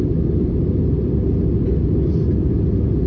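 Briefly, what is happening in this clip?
Airbus A320 cabin noise in flight: the steady rush and rumble of the engines and airflow.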